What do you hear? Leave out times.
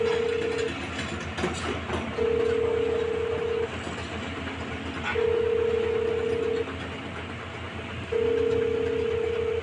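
Hyundai crawler excavator travelling on its tracks.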